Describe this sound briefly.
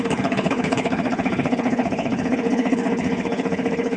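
Fan-guard wire-trimming machine running steadily: a steady hum with a fast, even mechanical pulsing.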